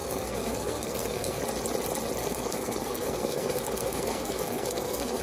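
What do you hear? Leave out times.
Thick teriyaki sauce boiling in a pan, a steady dense crackle of bubbles popping.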